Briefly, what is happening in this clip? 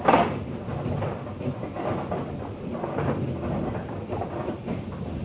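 Electric passenger train running on the track, its wheels clattering over rail joints with a few sharp knocks.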